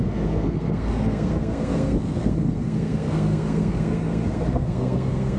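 Wind buffeting the microphone over a running engine, whose drone holds steady and shifts slightly in pitch now and then.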